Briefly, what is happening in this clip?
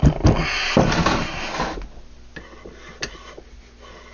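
Cast-iron body of a super spacer scraped and set down on a wooden workbench.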